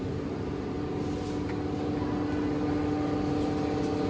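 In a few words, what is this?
machine hum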